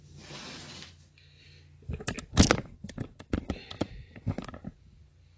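A skillet being handled on a glass-top electric stove: a cluster of sharp knocks and scrapes from about one and a half seconds in, lasting about three seconds, over a steady low hum.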